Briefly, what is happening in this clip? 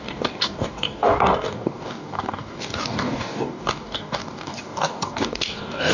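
Close-miked eating sounds of spicy beef bone marrow: wet chewing and mouth clicks, broken by several loud sucking slurps as marrow is drawn from the bone.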